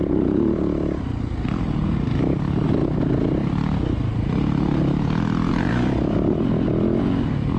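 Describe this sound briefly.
Yamaha YZ450F dirt bike's 450 cc single-cylinder four-stroke engine running hard under a riding rider, revs rising and falling constantly as it is throttled through the woods loop.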